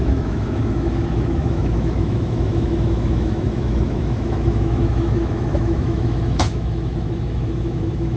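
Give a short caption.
A steady low mechanical rumble and hum.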